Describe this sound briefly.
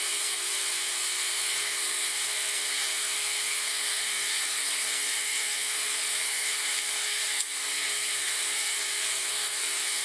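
Belt grinder running steadily with no steel on the belt: a constant high hiss over a steady hum.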